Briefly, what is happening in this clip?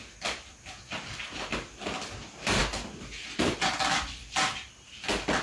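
Kittens scrambling in and around a collapsible fabric play tunnel: irregular rustling and light bumps.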